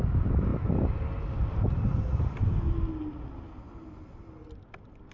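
Wind buffeting the microphone, with low road rumble, on a moving electric scooter. The wind noise eases off about three seconds in.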